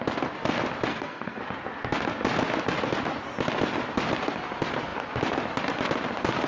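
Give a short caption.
Fireworks display: dense, rapid crackling and popping from crackling-star shells bursting overhead, easing briefly a couple of times before picking up again.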